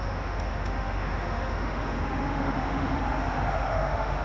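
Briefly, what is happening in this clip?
Roadside traffic: a steady low rumble.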